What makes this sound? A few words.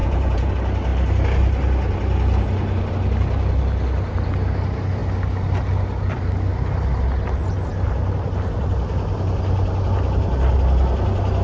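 diesel engine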